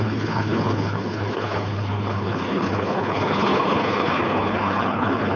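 Airbus A400M's four turboprop engines at takeoff power, a loud, steady drone of engines and propellers during the takeoff run and climb-out. A low hum in it fades out about two seconds in.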